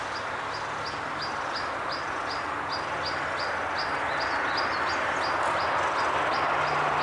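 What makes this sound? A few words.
woodpecker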